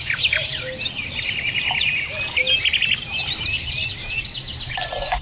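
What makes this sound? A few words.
birds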